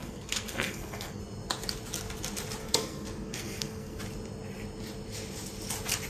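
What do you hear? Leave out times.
Off-screen handling of a plastic food container: scattered short clicks and crackles of rigid plastic, over a steady low hum.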